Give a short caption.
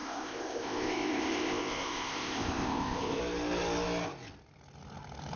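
Supercharged Pro Mod drag-racing engines idling.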